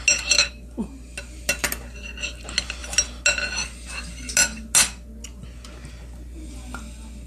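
Metal chopsticks clinking and tapping against a ramen bowl while stirring the noodles, a scatter of sharp clinks with a short metallic ring; the two loudest come close together about four and a half seconds in, then the clinking stops.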